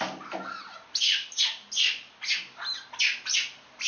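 A wet baby monkey screeching in a rapid series of short, shrill cries, about two or three a second, while it is washed under the shower.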